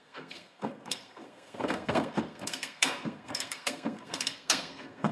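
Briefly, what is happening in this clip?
Ratcheting torque wrench tightening the upper control arm bolts.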